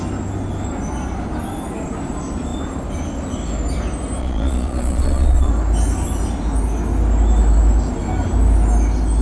Laguna de Términos, Lomas de la Trinidad, León, Gto., Mexico - In front of the Tortilleria Sagrado Corazon de Jesus in Lomas de la Trinidad.
I made this recording on October 11th, 2021, at 14:22 p.m.
I used a Tascam DR-05X with its built-in microphones and a Tascam WS-11 windshield.
Original Recording:
Type: Stereo
Frente a la Tortillería Sagrado Corazón de Jesús en Lomas de la Trinidad.
Esta grabación la hice el 11 de octubre de 2021 a las 14:22 horas.
Usé un Tascam DR-05X con sus micrófonos incorporados y un parabrisas Tascam WS-11.
Guanajuato, México, 11 October 2021